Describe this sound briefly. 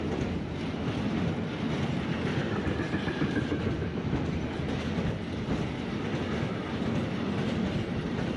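Container freight train's wagons rolling past at speed: a steady loud rumble with wheels clattering over the rail joints, and faint wheel squeals at times.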